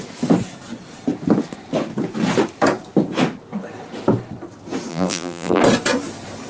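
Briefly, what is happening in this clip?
Irregular wooden knocks, clunks and rubbing as steamed ash stems are worked into a wooden bending form and secured with dowel pegs, a metal strap and clamps.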